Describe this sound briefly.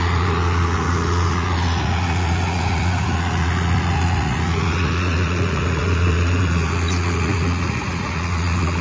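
Komatsu D31P crawler bulldozer's diesel engine working steadily under load, a strong low hum with heavy mechanical noise over it, its note shifting a few times.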